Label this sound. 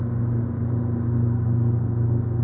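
outboard motor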